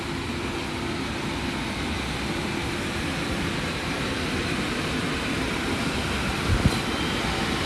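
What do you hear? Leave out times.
Outdoor city ambience at night.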